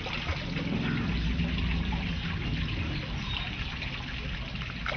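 Small fountain in a garden pond, water spraying up and splashing back into the pond with a steady trickling.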